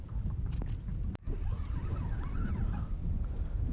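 Wind buffeting the microphone on an open boat: a rough, steady low rumble, with one sharp click about one and a half seconds in.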